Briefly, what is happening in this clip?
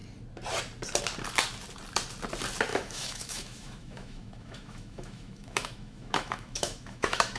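Trading-card pack wrappers being torn open and crinkled by hand, in several irregular bursts of tearing and crackling.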